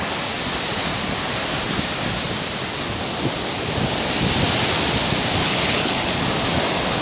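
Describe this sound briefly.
Steady wind rushing over the microphone.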